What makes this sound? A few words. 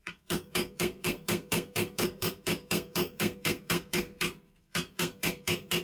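hammer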